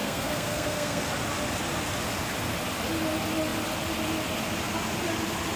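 Rows of fountain jets spraying up and splashing back into a shallow pool: a steady, even rush of falling water.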